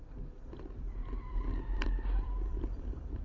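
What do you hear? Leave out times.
Driving noise recorded by a dashcam inside a moving car.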